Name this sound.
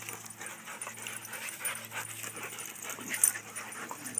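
dog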